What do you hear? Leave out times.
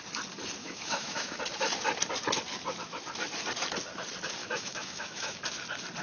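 A dog panting.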